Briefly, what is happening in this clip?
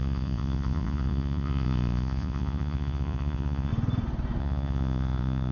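Bajaj Dominar 400's single-cylinder engine running under the rider while the motorcycle moves through city traffic, its pitch falling and rising several times as it slows and picks up speed. A few short horn toots from other traffic come in now and then.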